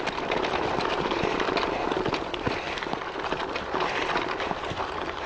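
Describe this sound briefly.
Mountain bike rolling over a loose gravel dirt track: tyres crunching on the stones and the bike clattering over the bumps in a steady, dense crackle.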